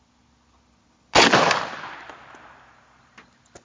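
A single shot from an M1 Carbine in .30 Carbine, firing an 85-grain Underwood Xtreme Cavitator round, about a second in, with an echo that trails off over a second or so. Two faint clicks follow near the end.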